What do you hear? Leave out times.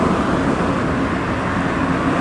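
Heavy diesel trucks, among them Scania tractor units hauling long grain trailers, passing one after another on a highway.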